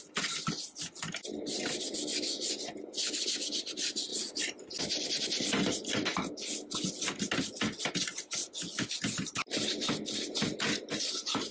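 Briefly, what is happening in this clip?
Brush scrubbing rusty metal sewing machine parts in a shallow tray of foamy cleaning liquid: wet, scratchy scrubbing in bouts of quick strokes with short pauses.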